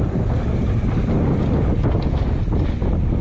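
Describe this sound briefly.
Wind buffeting the microphone of a camera carried on a mountain bike riding fast downhill, mixed with tyre rumble and many rattles and knocks from the bike over rough ground.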